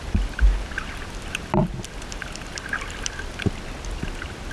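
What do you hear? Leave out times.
Muffled underwater sound picked up by a camera held under the water while snorkelling: a steady dull water hiss, broken by a few sharp clicks and several low thumps.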